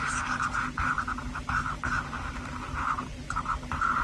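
Felt-tip marker scribbling on paper, colouring in a circle: faint, in short strokes with brief pauses.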